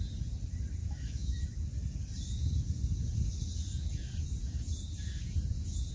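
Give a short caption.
Wind rumbling on the microphone over a steady high fizzing crackle from the exposed tidal mudflat: bubbles popping in the wet mud and crab burrows.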